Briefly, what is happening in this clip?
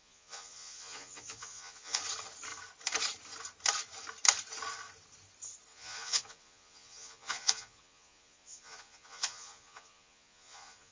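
Push cable of a sewer inspection camera being fed into a four-inch sewer line and worked back and forth, making irregular clicks and rattles.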